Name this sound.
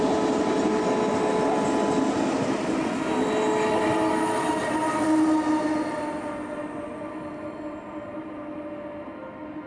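steam train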